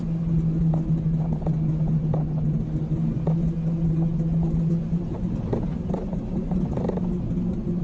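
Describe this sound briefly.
A road vehicle's engine running steadily while driving, over low road and wind rumble.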